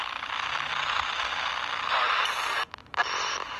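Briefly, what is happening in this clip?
Ghost box (spirit box) static hissing in short, choppy chunks as it sweeps.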